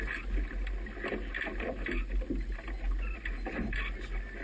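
Boat under way through choppy river water: irregular slaps and splashes of waves against the hull over a steady low wind rumble on the camera microphone.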